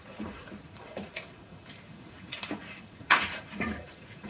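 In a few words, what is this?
food handling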